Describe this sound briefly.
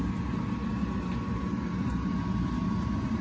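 A steady low mechanical hum, as of a motor or fan running.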